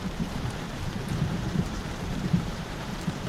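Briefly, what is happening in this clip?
Steady rain falling hard on surfaces.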